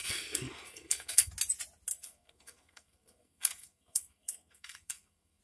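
Small metallic clicks and clinks of a bolt on a motorcycle exhaust cover being undone with a small L-shaped hex key. A short scrape at the start, then a quick run of ticks that thins out to a few scattered clicks.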